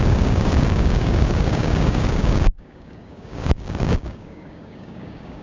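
Wind buffeting the camera's microphone on a boat at sea: a loud rush for about three seconds that cuts off abruptly, two short gusts a second later, then a quieter steady rush.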